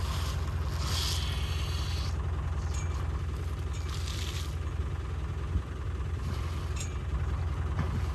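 A vehicle engine idling steadily with a low rumble. Over it come short hissing splashes of water as an African elephant lifts water in its trunk and lets it spill onto the mud, most clearly about three and a half seconds in.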